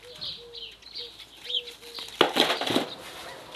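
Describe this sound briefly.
A string of handling sounds: clattering and rattling of a metal wire frame and tools.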